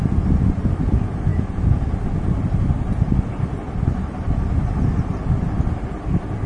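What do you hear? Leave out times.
Low, uneven rumbling noise of air buffeting the microphone, with three brief high trills.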